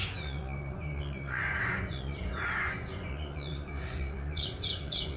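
Birds calling: a few hoarse, caw-like calls and many short, high chirps over a steady low hum.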